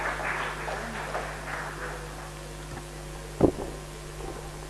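Room tone of a public-address hall with a steady mains hum; scattered clapping dies away over the first two seconds, and a single dull thump sounds about three and a half seconds in.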